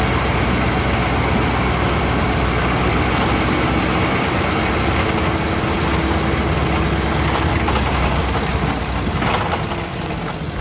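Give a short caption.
Isuzu Cubic city bus's V8 diesel engine pulling under load while the bus drives, heard from inside the cabin.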